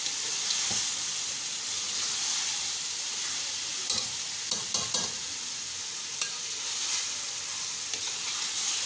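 Pieces of pressure-cooked beef sizzling in hot oil with fried onions and masala in a pan as they are stirred and turned with a metal slotted spoon: the bhuna (browning) stage of beef pulao. A steady sizzle, with a few sharp clicks of the spoon against the pan around the middle.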